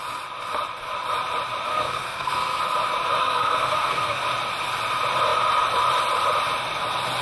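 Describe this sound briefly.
Skis sliding and scraping over groomed artificial snow on an indoor slope, a continuous rasping hiss.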